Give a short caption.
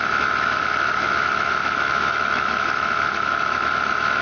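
Massey Ferguson 240 tractor's diesel engine running steadily, driving a flour mill by shaft and flat belt while it grinds grain, with a steady high-pitched whine over the engine.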